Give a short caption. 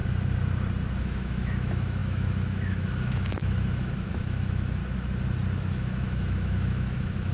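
Land Rover Defender 90's engine idling steadily, heard from a distance.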